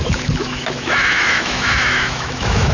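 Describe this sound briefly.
Lakeshore ambience: wind rumbling on the microphone and small waves lapping on the shore.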